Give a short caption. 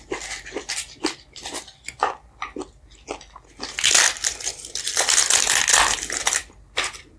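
Dry, crisp flatbread being snapped and crumbled by hand into a bowl of soup, in several bursts of dense crackling with short pauses between.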